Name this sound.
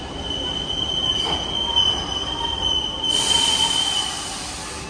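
train wheels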